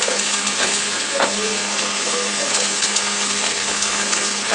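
Food sizzling in a frying pan: a steady frying hiss with a few light clicks and pops.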